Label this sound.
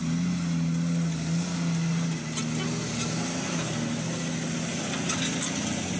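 truck engine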